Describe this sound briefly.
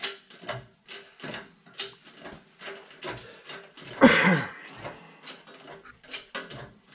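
Hand-pumped 40-ton hydraulic shop press pressing the shaft out of a John Deere mower deck spindle.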